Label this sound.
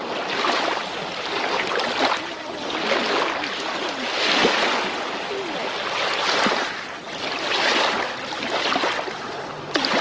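lake waves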